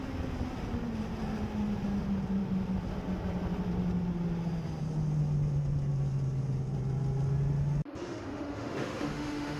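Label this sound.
race car engine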